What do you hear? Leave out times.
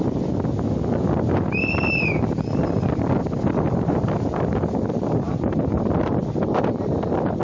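Low-pitched wind noise buffeting the microphone, starting and stopping abruptly.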